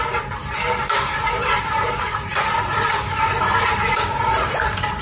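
A metal spoon stirring a cold coconut-milk mixture in an aluminium pot, scraping and clinking against the pot's sides every second or so. It is stirring tapioca starch into the cold liquid so that it dissolves before heating.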